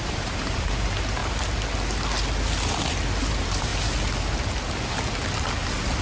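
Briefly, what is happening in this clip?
Steady light rain pattering on foliage, with scattered individual drips.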